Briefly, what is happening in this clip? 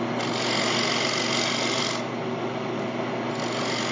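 Wood lathe running with a rectangular mahogany blank spinning, its motor humming steadily.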